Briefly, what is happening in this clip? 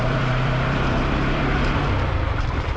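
Yamaha R15 V4's 155 cc single-cylinder engine running steadily as the bike rides slowly over a rough dirt and gravel lane.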